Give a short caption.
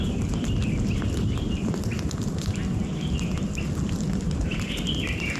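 Small wood campfire crackling with scattered clicks and snaps, over a low steady rumble.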